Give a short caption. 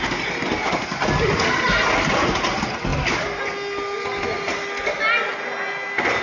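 Indistinct chatter of adults and children around an RC race track.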